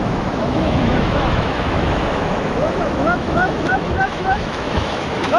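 Sea surf in shallow water, a steady rush of small waves washing and breaking. About two and a half seconds in, a run of about six short, high calls comes through it.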